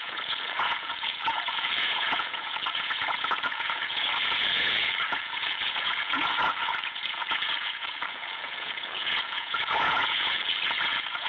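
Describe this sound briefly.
Loud, steady rushing of wind and choppy sea water, picked up by a camera on a sea kayak's deck.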